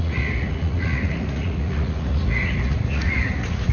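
A crow cawing four times, in two pairs, over a steady low background hum.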